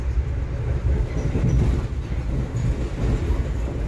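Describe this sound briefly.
Freight train rolling past, its cars rumbling over the rails.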